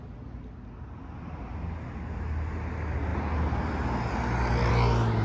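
Road traffic with a car passing close by: its noise swells from about one and a half seconds in, peaks near the end, and drops in pitch as it goes past, over a steady low rumble.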